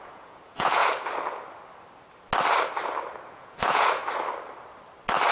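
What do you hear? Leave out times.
Glock 42 subcompact pistol in .380 ACP firing single shots.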